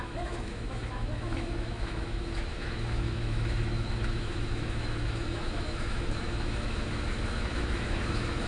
Dàtóng Rd, Danshui District - Crossing walking in the hospital